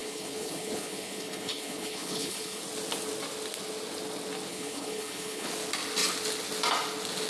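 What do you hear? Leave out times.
Spiced onion masala frying and sizzling in a kadai over a steady faint hum.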